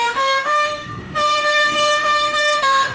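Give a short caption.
Bus telolet horn.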